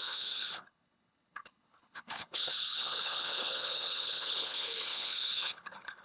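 TIG welding arc hissing steadily on a steel coupon. It cuts off about half a second in, a few sharp clicks follow, and the arc strikes again about two seconds in and runs until shortly before the end, trailing off in faint ticks.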